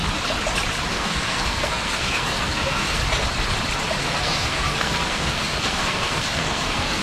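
A small woodland stream running over rocks: a steady, even rush of water.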